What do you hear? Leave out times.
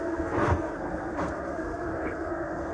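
A Rivian R1T electric pickup truck crawling over a rutted dirt trail toward the listener.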